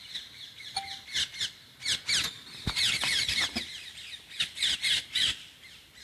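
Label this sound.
birds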